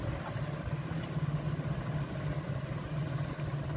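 Steady low mechanical hum, with a few faint light clicks.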